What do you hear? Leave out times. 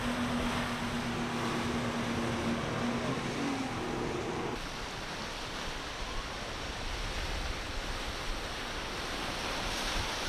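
Rough surf breaking and rushing with wind buffeting the microphone, a steady loud hiss of water.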